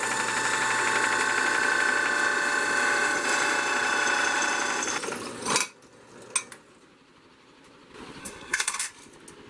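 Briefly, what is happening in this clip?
Drill press boring into a steel plate.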